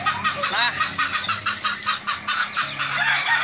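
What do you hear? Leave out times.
Roosters crowing and chickens clucking.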